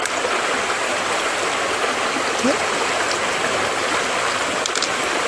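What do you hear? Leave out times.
Steady rush of running stream water, with a few short sharp clicks from handling the opened mussel.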